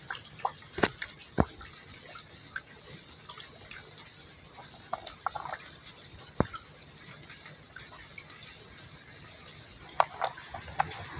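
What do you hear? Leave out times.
Heavily rusted WWII-era rifle cartridges clicking and knocking against one another and the wooden board as a hand picks through the pile.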